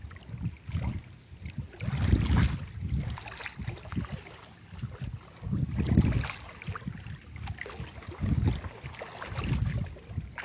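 Wind buffeting a phone microphone outdoors: low rumbling gusts that swell and fade every two to three seconds, with light crackling between them.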